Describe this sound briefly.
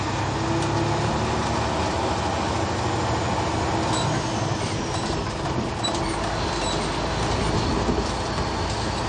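School bus engine and road noise heard from inside the cab while driving, a steady low rumble with a faint high whine that slowly rises in pitch.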